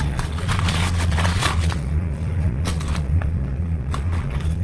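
Handling noise from a small zippered heart-shaped coin purse being unzipped and opened: scattered light rustles and clicks, with the paper stuffing inside crinkling, over a low steady hum.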